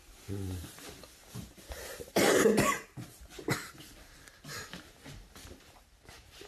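A person coughs hard, a quick double cough about two and a half seconds in, with light knocks and steps on a wooden floor around it.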